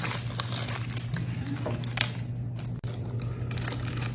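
Crinkling of a small plastic wrapper being handled in the hands, with scattered light clicks.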